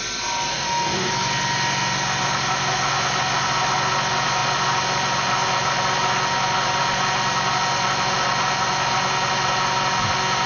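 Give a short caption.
Sherline mill's spindle motor running steadily with a whine.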